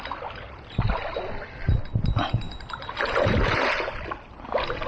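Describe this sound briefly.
A hooked pike splashing at the surface in repeated bursts as it is played in against the bank, with wind buffeting the microphone.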